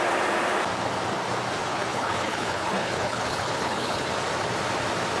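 KiHa 183 diesel railcar standing at the platform with its engines idling: a loud, steady running hum and fan noise that dips slightly about a second in.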